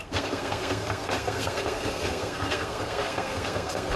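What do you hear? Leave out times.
Epson EcoTank ET-8550 printer's internal mechanism running during its initial ink charge, pulling ink into the printhead: a fast, rhythmic mechanical whirring and ticking. It starts quieter.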